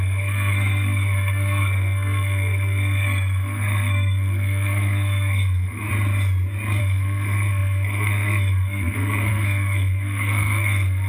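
Kanga Kid tracked mini skid steer's engine running steadily, heard close up from on the machine, with a brief dip about halfway through.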